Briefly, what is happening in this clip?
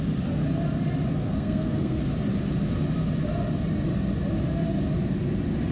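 Ship's engine-room machinery running: a loud, steady, unbroken drone with a low hum.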